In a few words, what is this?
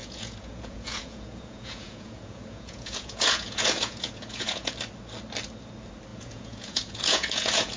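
foil wrapper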